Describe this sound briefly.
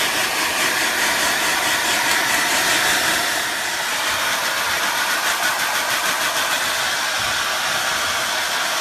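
Handheld shower spraying water onto a wet miniature dachshund and a tiled floor: a steady hiss.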